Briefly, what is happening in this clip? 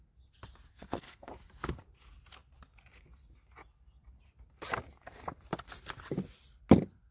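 Cardboard kit box and its paper sleeve being handled and slid apart: irregular rustling, scraping and small knocks.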